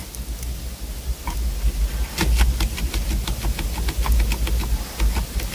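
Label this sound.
car buttons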